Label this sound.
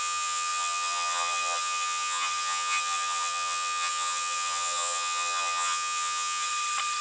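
wire handling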